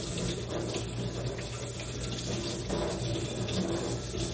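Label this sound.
kitchen faucet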